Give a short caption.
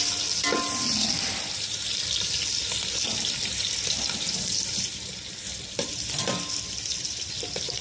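Sliced onions sizzling in a large aluminium pot over a wood fire, stirred with a metal perforated skimmer that scrapes and clinks against the pot.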